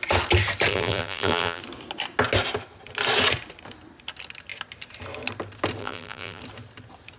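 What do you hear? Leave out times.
Irregular small clicks and taps of a plastic headphone ear cup being handled and a precision screwdriver working its tiny screws, in scattered clusters with quiet gaps between.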